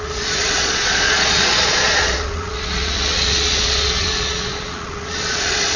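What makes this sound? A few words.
breathing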